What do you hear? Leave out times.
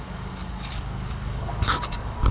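Fishing rod and reel being handled over steady wind rumble on the microphone: a few soft clicks and scrapes as the reel is worked.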